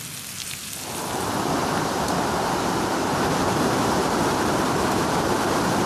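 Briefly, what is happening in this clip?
A campfire crackles faintly with a few small pops.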